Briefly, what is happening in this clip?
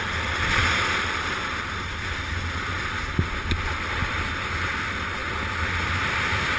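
Skis clicking and scraping on the snow as the skier starts off.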